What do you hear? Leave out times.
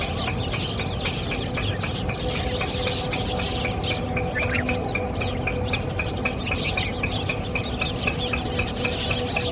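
Many birds chirping and calling together in a dense, continuous chorus, with a fast, evenly repeated chirp underneath and a few short down-slurred calls. A faint steady low hum lies beneath.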